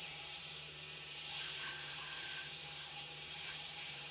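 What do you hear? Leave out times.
Electric belt grinder running with a steady low motor hum while its abrasive belt grinds a rusty steel rifle part, giving a steady hiss.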